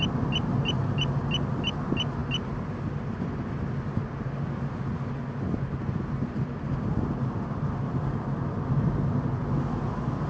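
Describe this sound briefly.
Steady engine and road drone inside a moving car.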